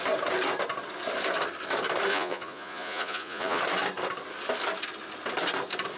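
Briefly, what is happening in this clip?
Skid-steer-mounted Stanley DH-3500 drop hammer pounding a concrete slab: a steady run of knocks and clatter as the weight strikes and the concrete breaks up.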